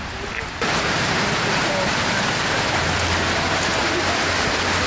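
A steady rushing noise, even from low to high pitches, starts suddenly about a second in and holds.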